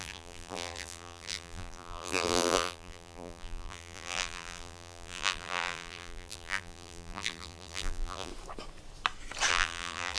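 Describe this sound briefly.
Close-up eating sounds.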